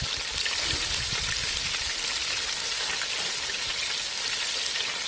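Rabbit pieces frying in two cast iron Dutch ovens over hot coals: a steady sizzling hiss with fine crackling throughout.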